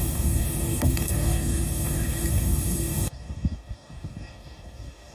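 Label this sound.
hum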